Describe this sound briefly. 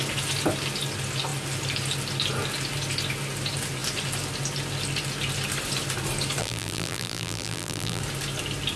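Meatballs frying in a pan of fat.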